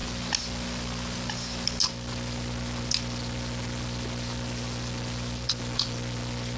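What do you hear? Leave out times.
Eating sounds from dry instant noodles eaten with wooden chopsticks: scattered sharp clicks and smacks, about seven in all.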